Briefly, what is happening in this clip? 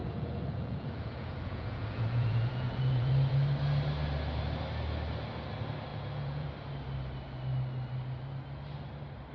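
Class 195 diesel multiple unit pulling away. Its underfloor diesel engines run steadily with whines gliding up in pitch as it gathers speed.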